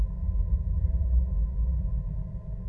Las Palmas, Gran Canaria, support wire
contact microphones on bus station's support wire